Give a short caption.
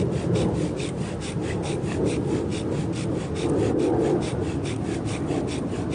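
Bow drill at work: the wooden spindle grinding and rubbing in the fireboard under the back-and-forth strokes of the bow, swelling louder in places.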